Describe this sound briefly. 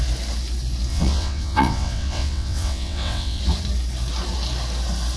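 Wooden spatula stirring and scraping chopped watermelon rind in a metal pot on a gas burner, with a steady sizzle of the food frying. Scattered knocks of the spatula against the pot.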